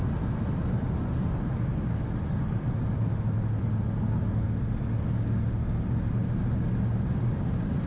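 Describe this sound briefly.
Ford Mustang GT's 5.0-litre V8 running steadily on the move, heard from inside the cabin over a steady rush of road noise. The engine note shifts a little in pitch now and then.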